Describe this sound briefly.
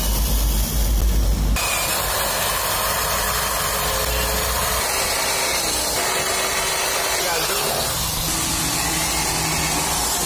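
Electric drill running as it drills and drives screws into an aluminium window frame, a loud, steady mechanical noise.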